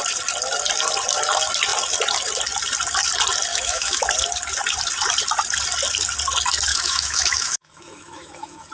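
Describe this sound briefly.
Stream of water pouring from a DIY barrel pond filter's outlet and splashing steadily into the pond.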